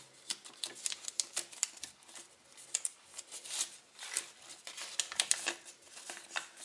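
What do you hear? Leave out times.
Handling of a Kinder Surprise toy capsule and its contents: rapid, irregular crinkling and clicking of small plastic and paper packaging as it is pulled open and unfolded.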